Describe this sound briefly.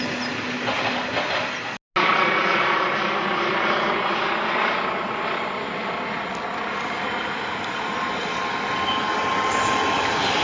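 Freight wagons rolling past with steady wheel and rail noise. After a break, a Class 66 diesel locomotive.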